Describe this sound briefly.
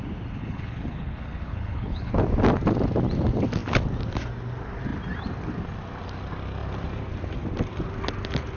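Rumble and wind on the microphone of a handlebar-mounted phone while riding a bicycle through street traffic.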